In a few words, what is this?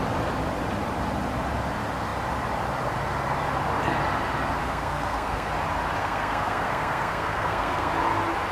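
rumble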